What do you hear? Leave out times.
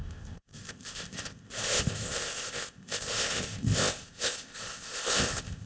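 Thin plastic carrier bag rustling and crinkling as a takeaway food parcel is unwrapped.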